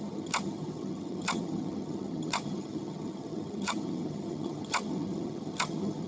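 Computer mouse button clicked six times, sharp single clicks about once a second, each click selecting another machining chain. A faint steady hum lies underneath.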